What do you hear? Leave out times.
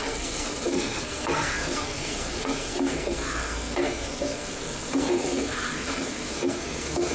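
Chopped okra frying in a pan with a steady high sizzle. A spatula stirs it, scraping and knocking against the pan at irregular intervals. The stir-fry is in its last minute or so of cooking.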